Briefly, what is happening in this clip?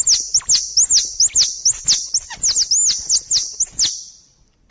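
Hunting lure recording of forest squirrel (tupai) calls.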